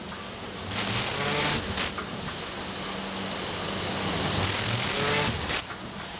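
Vertical form-fill-seal packaging machine running through its cycles: short rising motor whines as the film is pulled down, with repeated clacks and stretches of hiss.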